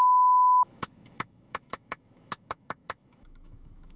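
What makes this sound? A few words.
beep tone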